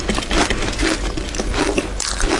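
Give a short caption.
Close-miked crunching and chewing of frozen shaved ice coated in matcha, a dense, unbroken run of sharp cracks and crunches.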